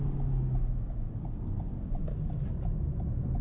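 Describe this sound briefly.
Toyota Corolla 1.6 Valvematic four-cylinder petrol engine droning steadily, heard from inside the cabin at cruising speed over tyre and road noise.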